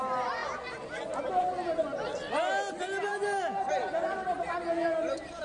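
A man's voice delivering stage lines in Telugu with long held notes, some drawn out for about a second.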